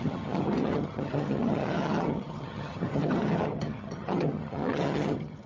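Steel wire-rope winch cables being dragged and piled into a pickup's metal bed: a run of scraping, rattling bursts with a few sharp clanks.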